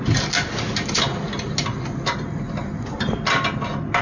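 Irregular light clicks and taps of a copper tube and its brass fittings being handled and bent by hand, the sharpest about half a second in.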